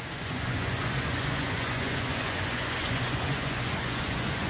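Heavy rain pouring down: a steady, dense hiss with a low rumble underneath.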